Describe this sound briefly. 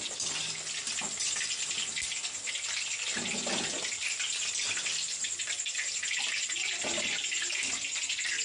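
Battered chicken pakoras deep-frying in a kadai of hot oil, a steady sizzle, with a few clatters of a wire-mesh skimmer against the pan and a steel bowl.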